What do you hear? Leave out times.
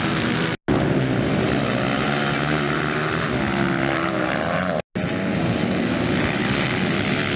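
Several 230 cc motocross bikes racing, their engines revving up and down in pitch continuously as they ride the dirt track.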